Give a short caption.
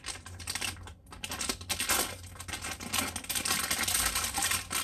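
Plastic bag wrapping crinkling and rustling in irregular bursts as it is handled and pulled off a battery pack.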